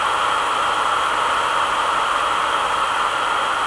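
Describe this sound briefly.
Steady, even rushing hiss of air streaming past a model plane's onboard camera in flight, unchanging throughout.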